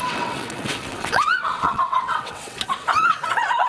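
A person going down a steep metal slide: a rushing rumble of the slide under them, then a rising cry about a second in that is held for about a second, and squealing laughter near the end.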